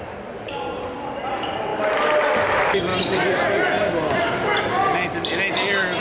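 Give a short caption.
Live game sound in a large gym: a basketball being dribbled and bouncing on the court, over spectators' voices and shouting.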